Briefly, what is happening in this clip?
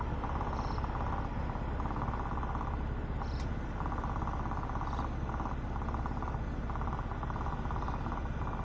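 Motor scooter engine idling steadily while stopped, with road traffic.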